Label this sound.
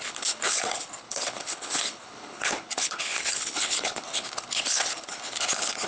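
foil wrapper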